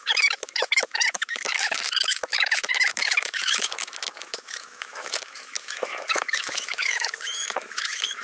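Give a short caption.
Hens scratching and pecking in the coop, giving many quick clicks and rustles, with soft high squeaky calls among them.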